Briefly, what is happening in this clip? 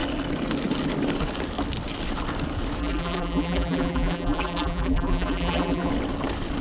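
Specialized Rockhopper mountain bike ridden along a dirt trail: tyres crunching over the ground with constant clicks and rattles from the bike.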